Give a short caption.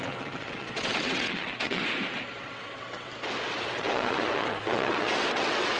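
Continuous gunfire of a staged battle: rapid machine-gun and rifle fire, dense throughout with a couple of brief lulls.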